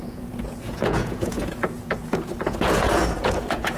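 Plastic trim clips snapping free as an interior plastic trim panel is pulled off: one sharp snap about a second in, then scattered clicks and a burst of plastic rattling and scraping about three seconds in.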